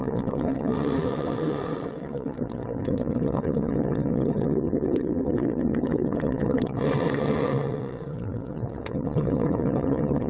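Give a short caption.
Scuba diver breathing through a regulator.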